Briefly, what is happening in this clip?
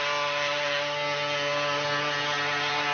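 Table-mounted router spinning a large-diameter ogee raised-panel bit with back cutter, cutting the edge profile into a wooden door panel: a loud, steady whine whose pitch shifts a few times.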